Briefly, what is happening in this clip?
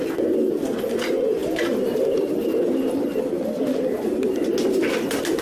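Fancy pigeons cooing in a continuous, overlapping chorus, with a few short clicks now and then.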